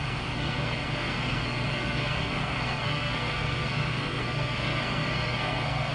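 Steady background noise with no speech: a low hum under an even hiss that holds level throughout.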